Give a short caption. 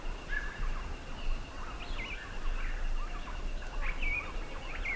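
African paradise flycatcher giving short, sharp scolding calls at irregular intervals, a sign of an agitated bird.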